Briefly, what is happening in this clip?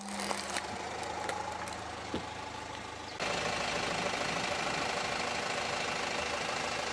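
Car engine running while a tyre rolls over plastic toys, crushing them with sharp cracking and crunching in short clusters. The sound changes abruptly several times as one crush gives way to the next.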